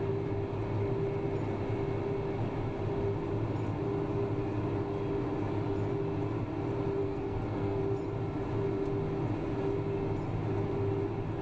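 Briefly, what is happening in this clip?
Tractor engine running steadily under load while pulling a ripper through the field: a loud, unbroken drone with a constant hum in it.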